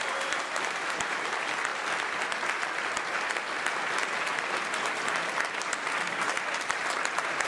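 A large audience applauding: dense, steady clapping that holds loud throughout.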